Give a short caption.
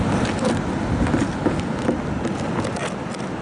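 Steady rush of surf and wind buffeting the microphone, heavy in the low end.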